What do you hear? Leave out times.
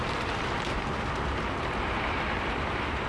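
Rain on a rooftop as a recorded ambience track: a soft, even hiss of rainfall with scattered ticks of single drops.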